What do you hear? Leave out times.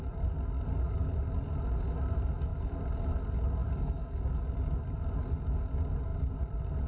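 Wind buffeting the microphone of a handlebar-mounted action camera on a road bike ridden at speed, over a steady hiss of tyres on asphalt.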